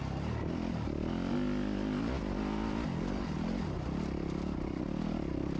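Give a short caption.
Yamaha YZ250FX four-stroke single-cylinder dirt bike engine under way on a trail. Its note rises and falls as the throttle is opened and shut, dipping briefly several times.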